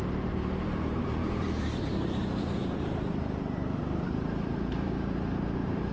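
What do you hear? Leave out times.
Onboard sound of an indoor rental go-kart driven at racing pace: a steady low drive rumble with a faint whine that rises and falls as the kart speeds up and slows for corners.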